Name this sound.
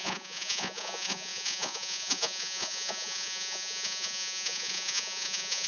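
steam locomotive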